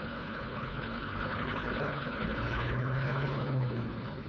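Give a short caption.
Road traffic on a paved street.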